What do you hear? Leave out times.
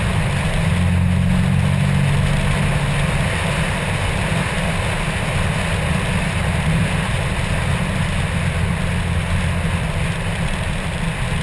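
Heavy wind rush and rumble on a car-mounted camera as a 2003 Nissan Maxima runs at speed, with its engine note underneath.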